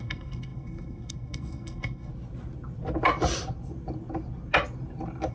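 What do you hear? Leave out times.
Scattered light clicks and taps of small objects being handled.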